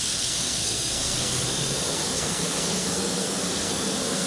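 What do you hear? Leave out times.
Supercharged Toyota Tacoma V6 running on a chassis dyno, its tyres spinning the rollers. A loud, steady rush of noise sits over the engine note, which steps up and down in pitch a few times rather than sweeping through a full rev climb.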